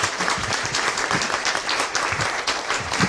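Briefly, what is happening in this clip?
Audience applauding: many hands clapping at once, steady throughout.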